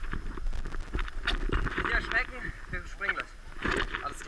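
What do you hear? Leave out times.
Irregular knocks and clanks of shoes and hands on a steel crane ladder and grating steps during a climb, with voices talking in the background.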